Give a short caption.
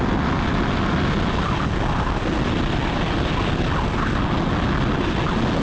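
Motorcycle riding along: steady wind rush over the microphone with the engine running underneath.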